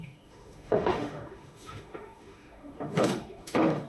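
Wooden spatula stirring a thin gravy in a steel kadhai, with three short scrapes against the pan: one about a second in and two close together near the end.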